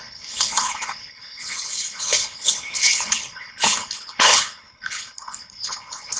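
Irregular crunching and crackling as a long-tailed macaque bites and handles a green lotus seed pod, loudest about halfway through. A steady high-pitched hum runs underneath.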